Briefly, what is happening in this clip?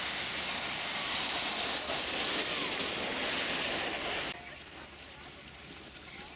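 Outdoor ambience with distant children's and adults' voices.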